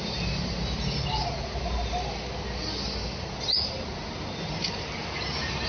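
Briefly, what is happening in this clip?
Outdoor ambience.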